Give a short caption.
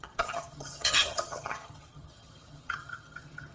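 Metal spoon stirring and scooping masala cashews in a glass bowl: clinks of the spoon against the glass and the nuts clattering.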